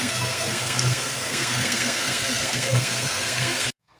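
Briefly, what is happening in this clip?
Potato chunks and onion frying in oil in an aluminium pan, a steady sizzle with a low rumble under it.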